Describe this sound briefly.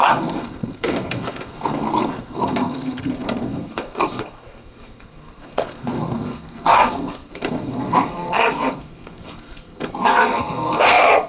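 Two dogs barking and growling at a canister vacuum cleaner that is switched off, biting at its floor nozzle.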